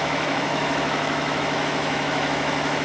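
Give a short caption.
Wood-Mizer LT50 Wide portable sawmill's engine running steadily at idle.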